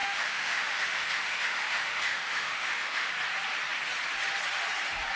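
Concert audience applauding, a dense, even clapping.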